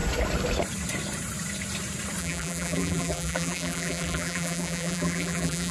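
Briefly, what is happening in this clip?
Marinated meat sizzling steadily on a wire grate over hot charcoal, with a few sharp pops.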